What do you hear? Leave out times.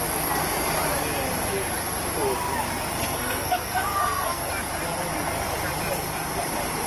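A steady, low engine drone runs throughout, with a chatter of many people's voices over it.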